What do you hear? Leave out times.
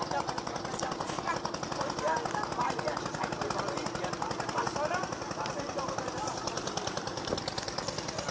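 A small boat's engine running at a steady speed with a rapid, even chugging.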